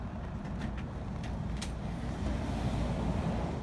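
Steady vehicle rumble, engines running and traffic, under an even hiss, with a few faint clicks.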